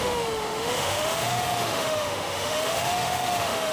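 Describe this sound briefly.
Isuzu Elf truck's diesel engine idling steadily.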